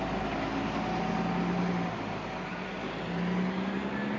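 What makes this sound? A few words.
bus engine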